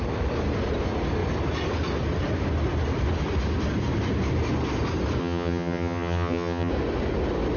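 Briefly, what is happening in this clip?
Freight train of covered hoppers and tank cars rolling steadily past close by, a loud, even rumble of steel wheels on rail with clicking as the wheels cross the rail joints.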